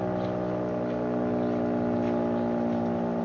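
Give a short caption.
Federal Signal STH-10A electromechanical outdoor warning siren sounding its Full Alert steady tone: one held, horn-like chord of several pitches that gradually grows quieter.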